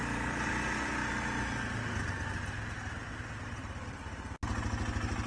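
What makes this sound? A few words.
ATV engine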